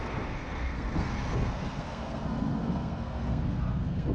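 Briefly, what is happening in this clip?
Volvo FMX truck's diesel engine running steadily.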